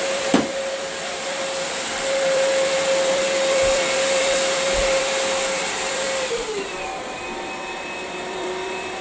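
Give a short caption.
BlitzWolf BW-AR182 cordless stick vacuum running with a steady motor whine and rushing air as its floor brush is pushed over a carpet rug. There are a few sharp clicks along the way.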